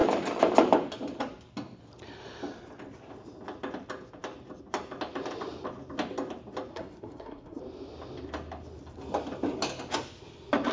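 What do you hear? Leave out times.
Hand tools working on the car's front-end sheet metal: scattered knocks and rattles.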